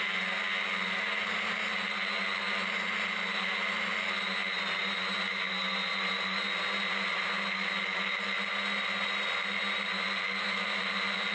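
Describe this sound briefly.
Quadcopter's electric motors and propellers running steadily in flight: a loud, even buzz with a steady whine over it, heard close up from a camera mounted on the frame.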